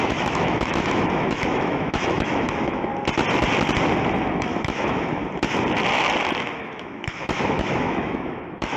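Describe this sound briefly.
Fireworks going off in a dense, near-continuous run of bangs and crackling.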